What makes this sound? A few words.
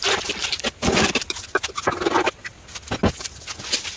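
rubbing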